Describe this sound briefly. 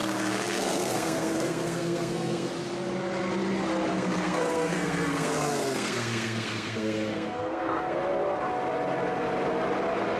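Group C prototype race cars at racing speed, led by the Mercedes-Benz Sauber C11's twin-turbo V8. The engines repeatedly climb in pitch through the gears and drop back at each shift or lift. Several times the pitch falls away as a car passes by.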